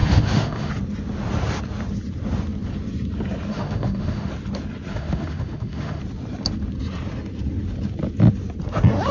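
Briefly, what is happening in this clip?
Zipper being pulled on fabric gear, with the rustle of handling it.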